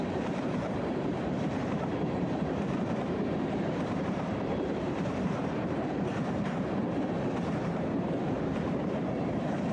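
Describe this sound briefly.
Freight train of loaded covered hopper cars rolling past close by, a loud, steady noise of steel wheels on the rails.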